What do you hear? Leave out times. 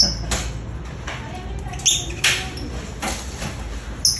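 Lovebirds giving short, sharp, high squeaky chirps at irregular intervals as a pair mates.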